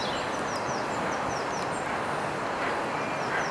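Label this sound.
steam locomotive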